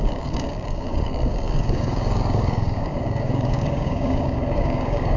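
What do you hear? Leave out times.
A bicycle riding along an asphalt road, heard through a frame-mounted camera: a steady rumble of tyre, road and wind noise.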